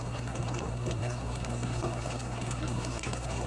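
Thick simmering curry being stirred with a spoon in a ceramic casserole dish: faint, scattered soft scrapes and ticks over a low steady hum.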